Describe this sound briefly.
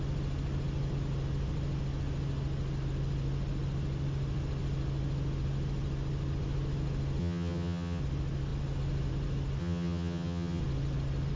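Helicopter in flight: steady rotor and engine noise with a strong, unchanging low hum.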